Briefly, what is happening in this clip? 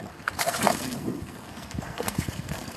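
A hooked spotted bass being brought to the side of a boat and landed by hand.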